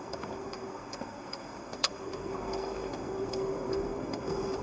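Car's turn-signal indicator ticking evenly, about three clicks a second, as the car pulls out to turn at a junction. One sharper click about two seconds in, and a steady engine hum that grows louder as the car moves off.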